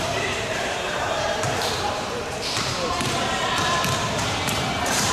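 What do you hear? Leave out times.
Basketballs bouncing on a gym court amid many people's voices chattering.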